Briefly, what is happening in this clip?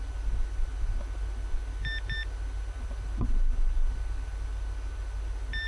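Water-alarm receiver unit sounding its low-battery warning.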